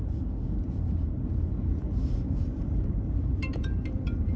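Steady low road and engine rumble inside a moving car's cabin, with a few short clicks near the end.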